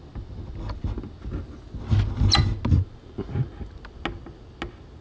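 A fingernail scratching and picking at the corner of a paper label stuck to bare wood, making small scrapes and clicks. A louder run of scratching comes about two seconds in, with one sharp tick in the middle of it.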